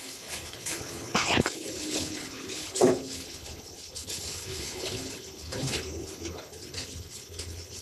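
Dry straw stalks rustling and crackling as they are wound and tucked around a cloth-wrapped clay pot, with light clicks of bangles. A couple of short calls cut in, one sliding down in pitch about two and a half seconds in.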